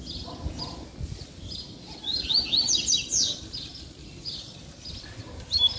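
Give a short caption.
Caged double-collared seedeaters (coleiros) singing in phrases of rapid, high notes.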